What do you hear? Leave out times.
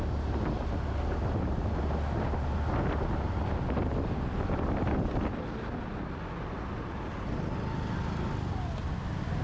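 Yamaha motor scooter being ridden along a street, its engine running under heavy wind rumble on the microphone.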